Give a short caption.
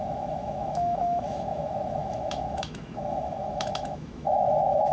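Band noise from a QRP Labs QMX+ transceiver's receiver, heard as a steady, narrow hiss through its CW audio filter with no signals on it. The hiss drops out briefly a few times as the radio is switched between bands and breaks into quick stutters as it is tuned, with faint clicks from the controls.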